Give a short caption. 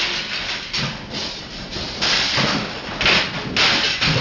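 Continuous rattling and clattering of metal rods, poles and stored junk being shaken, with many sharp knocks and bursts of noise.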